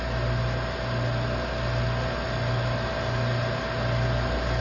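Steady machine hum of a lab glove box's running equipment, with a low throb that swells and dips a little more than once a second and a faint steady whine above it.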